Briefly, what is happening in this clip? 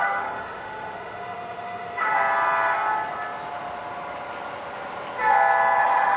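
Model C&O GP9 diesel locomotive's onboard sound system blowing its multi-chime air horn.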